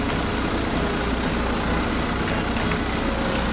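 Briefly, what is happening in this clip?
Heavy truck engine running steadily with a deep low rumble.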